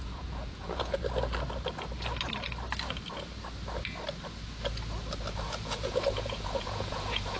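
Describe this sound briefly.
A squirrel gnawing a nut shell.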